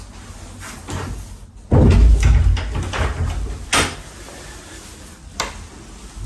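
A sudden heavy thump with some rattle about one and a half seconds in, then two sharp clicks, the last as the lever handle of a wooden door is turned and the door is pulled open.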